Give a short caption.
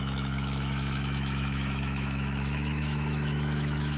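Tractor diesel engines held at high throttle under heavy load: a John Deere 5050D and a Mahindra straining against each other on a chain in a tug-of-war.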